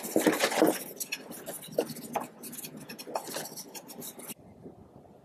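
Cloth rag rubbing finish onto a wooden table leg, with light scuffs, clicks and a knock about half a second in from handling the rag and bottle. It stops abruptly about three-quarters of the way through, leaving faint room tone.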